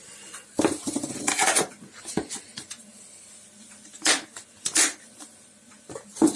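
Kitchen utensils and dishes being handled on a table: a few scrapes and rustles about a second in, two sharp clicks a little past the middle, then a louder clatter with a brief high metallic or glassy ring near the end.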